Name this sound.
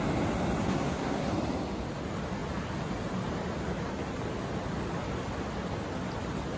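stream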